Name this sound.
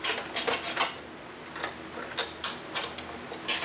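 electric motor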